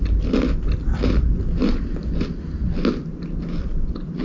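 Someone chewing crunchy honey graham crackers (Kodiak Bear Bites), with regular crunches a little under two a second.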